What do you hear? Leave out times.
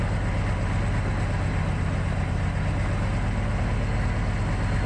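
Loud, steady low rumble of a 1999 GMC 3500 pickup's 6.5 turbo diesel and drivetrain, heard from under the truck by the rear axle.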